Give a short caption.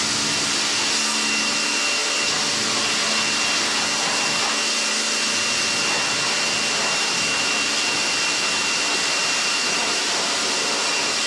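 Kärcher electric pressure washer switching on and running steadily, its motor whine over the hiss of the high-pressure water jet spraying onto a motorcycle.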